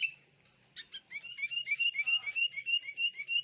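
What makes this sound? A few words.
bulbul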